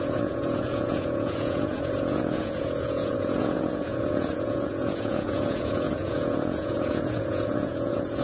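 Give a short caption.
Small air compressor motor running steadily, with the hiss of an airbrush spraying T-shirt paint that comes and goes as the trigger is worked.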